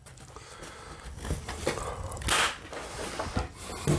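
Electric staple gun firing once, a sharp snap about two and a half seconds in as it drives a staple through fabric into a wooden frame; a lighter knock follows near the end.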